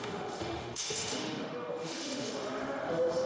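Two steel training longswords clash sharply about a second in, the blades ringing on afterwards with a bright metallic ping, over voices in a large echoing hall.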